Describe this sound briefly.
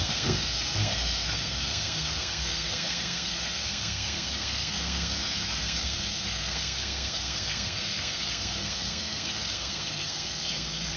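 Oil sizzling steadily in a wok over a charcoal stove, with a few sharp knocks.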